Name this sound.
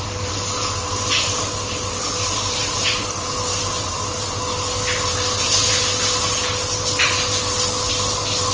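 bath water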